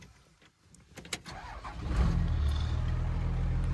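A few sharp clicks, then a diesel truck engine starts about two seconds in and settles into a steady low idle rumble. This is the 1972 Ford F350 crew cab's twelve-valve Cummins diesel.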